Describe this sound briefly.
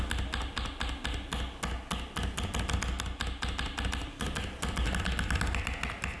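Wooden SA-profile spacebar keycaps on a mechanical keyboard being pressed over and over, giving sharp clacks.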